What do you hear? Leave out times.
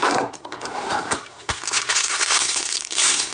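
Small clear plastic bags of diamond-painting drills crinkling and rustling as they are handled and shuffled by hand.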